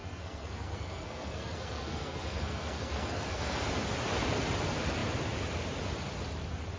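Small waves washing against shoreline rocks, swelling to a peak about halfway through and then easing off, over a steady low rumble.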